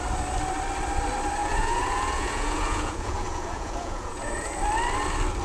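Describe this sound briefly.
Traxxas X-Maxx RC monster truck driving over a wooden boardwalk, heard through its onboard camera: a steady low rumble from the tyres and drivetrain.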